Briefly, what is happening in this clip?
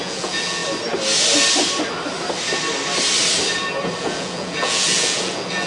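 Steam locomotive No. 30, a 2-8-2 Mikado, chuffing with its exhaust, heard from a passenger car down the train. The beats come steadily closer together as the train picks up speed, over the rumble of the cars rolling on the rails.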